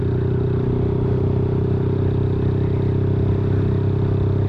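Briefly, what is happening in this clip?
Motorcycle engine running steadily while being ridden, heard from on the bike.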